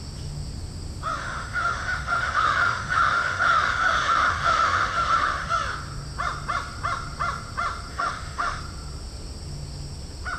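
Birds calling outdoors in a dense run of overlapping calls for several seconds. A string of short calls follows, about four a second, with a few more near the end.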